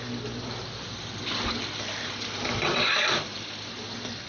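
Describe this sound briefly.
Kitchen knife chopping crisp-cooked bacon on a plastic cutting board.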